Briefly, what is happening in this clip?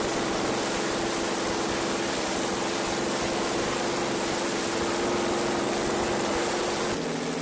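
Rolls-Royce Meteor 27-litre naturally aspirated V12 tank engine running on short open exhaust stubs.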